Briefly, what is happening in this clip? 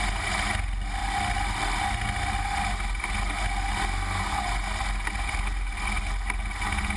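BMW R1200GS Adventure's flat-twin boxer engine running steadily as the bike climbs slowly up a rough, grassy forest trail on knobby tyres.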